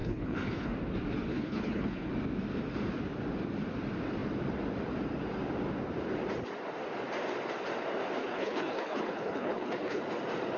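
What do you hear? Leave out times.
New York City Subway R142 train pulling into an underground station. Its wheels clatter over switches and rail joints as it enters.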